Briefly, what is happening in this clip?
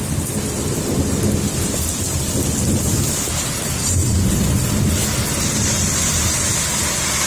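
Thunder rumbling and fading away over steady rain.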